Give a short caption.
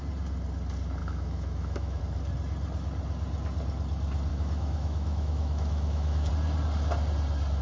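Chevy K2500 pickup's engine running at low speed as the truck crawls over rocks, growing steadily louder as it comes closer.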